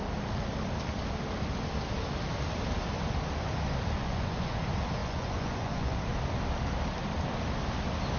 青青草原, Koto island - Prairie sea
Prairie sea, Sound of the waves, Environmental sounds
Zoom H2n MS +XY
Taitung County, Taiwan, 29 October 2014, ~16:00